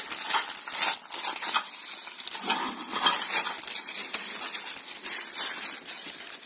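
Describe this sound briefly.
Clear plastic packaging film crinkling and rustling in irregular crackles as a plastic-wrapped part is handled and unwrapped.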